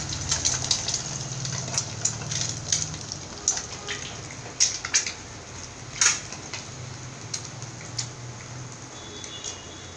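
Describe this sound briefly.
Eggs sizzling and crackling in hot oil in a frying pan.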